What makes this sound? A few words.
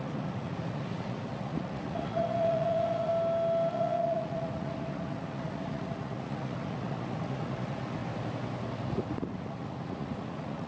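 fog horn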